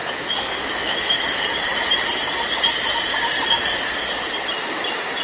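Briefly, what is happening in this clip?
Outdoor nature ambience: a steady chorus of chirping insects.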